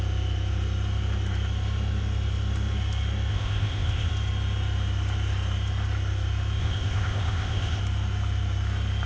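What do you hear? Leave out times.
Vehicle engine and road noise as it drives at a steady pace along a snowy dirt track, a constant low drone with a faint high whine above it.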